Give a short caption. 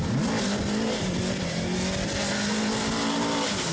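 Several rally cars one after another on a gravel stage, engines revving hard and dropping between gear changes as they slide through corners, with gravel spraying.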